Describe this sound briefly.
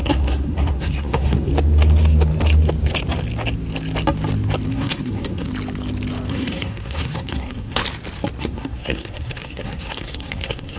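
Close-miked eating sounds: chewing and biting of rice, omelette and raw leafy greens eaten by hand, with many short crunches and mouth clicks.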